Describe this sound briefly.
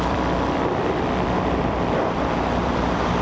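Nitro 200 paramotor's two-stroke engine and propeller running steadily in flight, with wind rushing past the microphone.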